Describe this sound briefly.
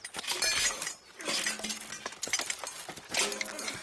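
Iron chains clinking and jangling as shackled prisoners move: a run of irregular, sharp metallic clinks, some with a short ring.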